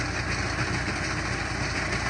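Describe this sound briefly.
Tractor engine running steadily while driving a front-mounted wheat reaper through standing wheat.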